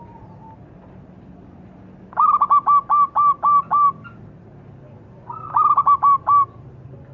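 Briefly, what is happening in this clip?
Zebra dove (perkutut) cooing.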